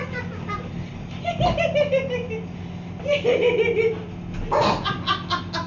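A woman laughing in several bursts, ending in a quick run of giggles.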